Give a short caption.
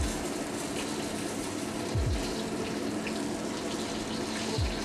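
Pork meatballs sizzling in hot oil in a round-bottom wok, a steady hiss, with a few light clicks of metal tongs as the seared meatballs are lifted out.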